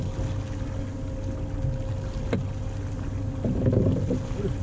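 A fishing boat's engine running steadily, a constant hum with a steady mid-pitched tone over it, broken by a sharp knock about two and a half seconds in and a brief jumble of handling noise around four seconds.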